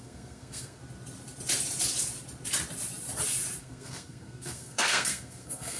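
Cardboard shipping box being opened by hand: the flaps scrape and flex in short rustling bursts, with one sharp, louder rasp about four and a half seconds in.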